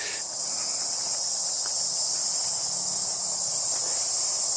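A steady, high-pitched chorus of insects, unbroken and even in level.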